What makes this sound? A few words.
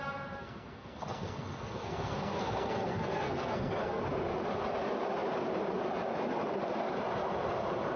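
diesel locomotive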